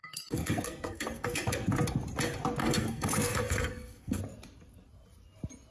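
Irregular metal knocks, clanks and scrapes as a gearbox is worked loose and pulled off an engine block. The clatter is busiest for the first four seconds, then thins to a few scattered knocks.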